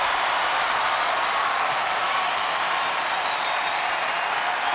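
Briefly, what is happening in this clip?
Large arena crowd cheering and applauding, with scattered whistles.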